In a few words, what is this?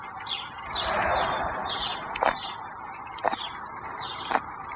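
bird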